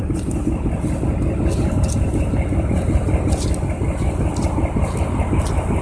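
Steady low outdoor rumble with no clear pitch, with a few faint clicks scattered through it.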